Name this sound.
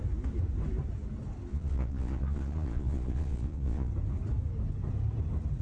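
tram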